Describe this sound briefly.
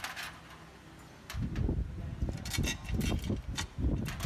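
Steel bolts clinking and rattling against a sheet-metal tray and the aluminium gearbox housing as they are taken out by hand and set down, a run of sharp metallic clicks.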